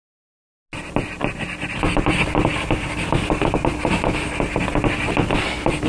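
Pencil sketching on paper: an irregular run of quick scratchy strokes and sharp taps, starting about a second in.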